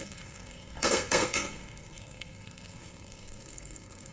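A metal spoon scraping and knocking against a pan of stuffed brinjal, three quick sharp strokes about a second in, over a faint sizzle of the food cooking on the gas.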